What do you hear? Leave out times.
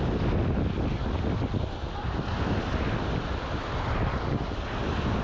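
Small waves washing onto a sandy shore, with wind rumbling on the microphone and voices of people on the beach in the background.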